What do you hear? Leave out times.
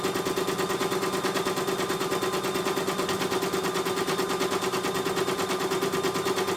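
CNY E900 computerized embroidery machine stitching a design: a fast, steady needle clatter over a constant motor hum.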